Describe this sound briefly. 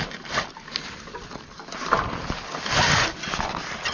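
Handmade berry-picking comb raking through bog cranberry plants: a series of irregular rustling, swishing strokes with small clicks.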